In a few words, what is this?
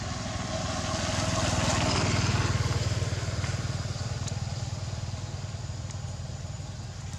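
vehicle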